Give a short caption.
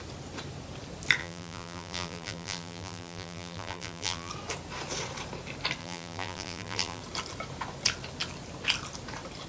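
A person chewing and smacking their lips while eating.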